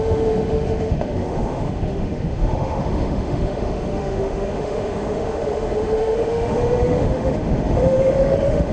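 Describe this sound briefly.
Electric ride-on kart's motors and gearing whining as it drives along a paved path, over a steady rumble of the tyres.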